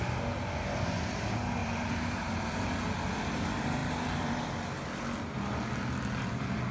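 Hobby stock race car engines running loudly and steadily as several cars circle a dirt oval, a mix of engine tones with no sharp revs.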